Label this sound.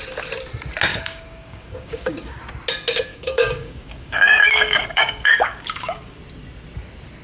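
water pouring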